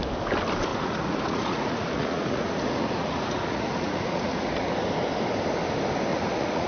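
Steady rush of a clear mountain creek flowing over rocks.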